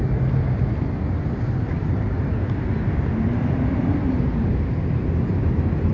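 Street traffic: a steady low rumble of passing cars and engines, with one engine hum rising and falling about three to four seconds in and another starting near the end.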